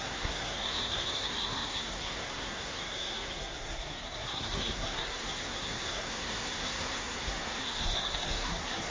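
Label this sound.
insects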